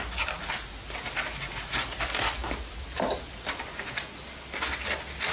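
Handling noise: light clicks and taps of plastic magazine grip extensions and a steel pistol magazine being handled and set into a foam-lined hard case. A handful of separate clicks, a sharper one about midway and a short cluster near the end.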